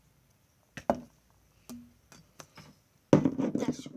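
Small glass bottle knocking against hard surfaces as it is handled and set down on a table: a sharp double knock about a second in, a few lighter taps, then a louder burst of clatter near the end.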